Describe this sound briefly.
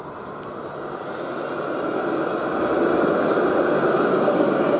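Alstom Citadis 302 tram approaching and passing close by.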